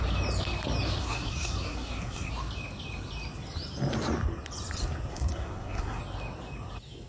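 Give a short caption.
Birds calling outdoors: long runs of fast, repeated high chirps over a steady high trill, with a low rumble beneath.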